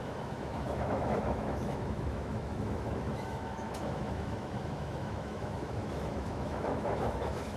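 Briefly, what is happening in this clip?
Inside a Kawasaki C151 metro train car running steadily between stations: continuous rumble of wheels and running gear with a constant hum.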